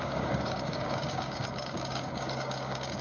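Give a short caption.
Engine of a small remote-controlled auger drill rig running steadily as the auger bores into the ground.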